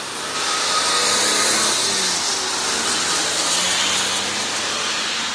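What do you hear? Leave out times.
Diesel train approaching.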